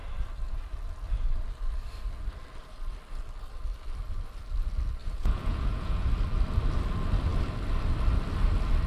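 Wind rushing and buffeting over the microphone of a camera mounted on a moving bicycle, a loud low rumble that gusts up and down, with tyre noise from the tarmac lane beneath it. The sound shifts abruptly about five and a half seconds in.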